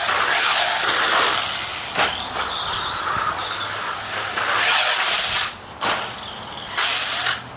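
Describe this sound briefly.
A radio-controlled buggy's motor whining as it speeds up and slows down again and again on a dirt track, the sound swelling and falling as the car passes.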